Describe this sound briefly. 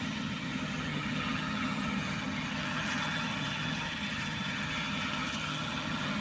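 Claas Jaguar 970 forage harvester's MAN V8 engine running steadily at full working load while it cuts and chops standing maize, a heavy continuous drone.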